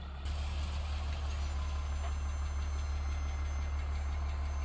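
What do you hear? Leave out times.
1993 Ford F700's six-cylinder diesel engine running steadily.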